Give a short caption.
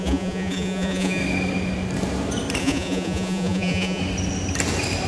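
Badminton hall sounds: a few sharp racket-on-shuttlecock hits and short squeaks of court shoes on the mats, over a steady low hum.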